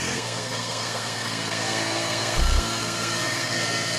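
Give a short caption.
Polaris ATV engine running as it is ridden, its pitch rising and falling as it revs up and eases off. A few brief, loud low thumps break in, and the sound changes abruptly several times.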